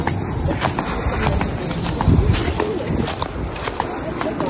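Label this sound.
footsteps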